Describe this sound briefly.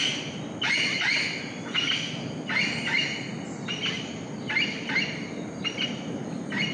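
Rainforest dawn chorus: birds calling.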